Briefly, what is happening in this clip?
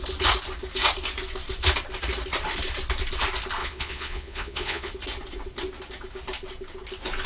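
Gypsy Queen baseball card pack wrapper being torn open and crinkled by gloved hands, a run of irregular crackly clicks, with the cards sliding out. A faint steady hum underneath.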